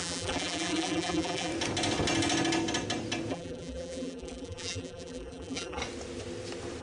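Trailer-mounted band sawmill running with a steady hum, and a loud stretch of rattling and clatter from about half a second to about two and a half seconds in as a coconut-trunk log goes through the saw.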